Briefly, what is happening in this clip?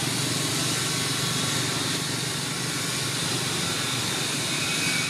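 Steady outdoor background hiss, with no distinct calls or knocks standing out.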